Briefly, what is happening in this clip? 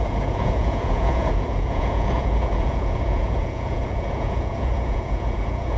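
Motorcycle ride at road speed: steady wind buffeting on the microphone with a deep rumble, over the engine and tyre noise.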